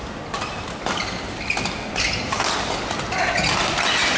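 Badminton rally: sharp racket hits on the shuttlecock and quick player footsteps on the court, getting busier and louder over the last second or so.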